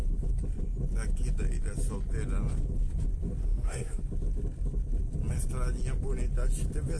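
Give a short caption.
Car driving on an unpaved dirt road, heard from inside the cabin: a steady low rumble of engine and tyres on the dirt surface.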